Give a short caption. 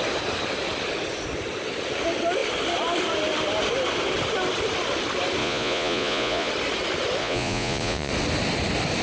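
Ocean surf breaking and washing up on a beach as a steady wash of noise.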